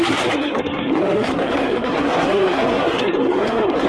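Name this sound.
wind noise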